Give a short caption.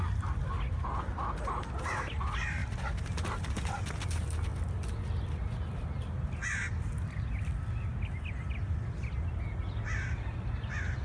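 Birds calling.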